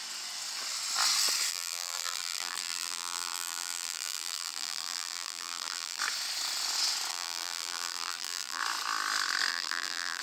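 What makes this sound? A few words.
dirt bike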